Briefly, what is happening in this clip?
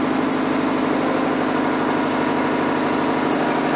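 Diesel engine of a Liebherr 924 wheeled excavator running steadily at idle.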